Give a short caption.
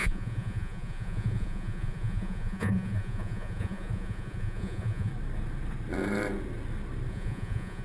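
Mazdaspeed6's turbocharged 2.3-litre four-cylinder idling steadily.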